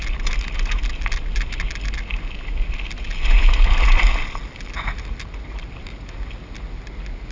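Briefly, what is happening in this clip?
Mountain bike riding along a gravel dirt road: tyre noise and the bike rattling over the bumps.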